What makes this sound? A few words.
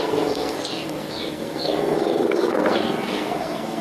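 bird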